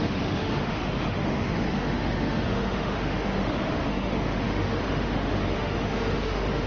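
Steady, loud machinery noise with a faint steady hum, which cuts off abruptly near the end.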